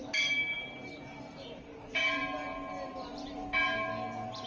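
A Hindu temple bell struck three times, at uneven intervals about a second and a half to two seconds apart, each strike ringing on and fading.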